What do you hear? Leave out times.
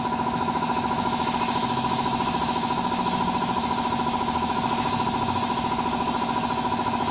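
A small electric tool motor running steadily, with a constant whine that does not change in pitch.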